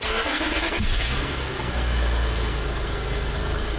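A 2006 Acura TL's 3.2-litre V6 being cold-started: the starter cranks briefly, the engine catches about a second in, and it settles into a steady idle.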